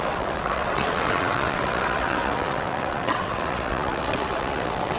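Pickleball rally: paddles striking the plastic ball with a few sharp pops spread over the seconds, the loudest about four seconds in, over steady background noise of the hall.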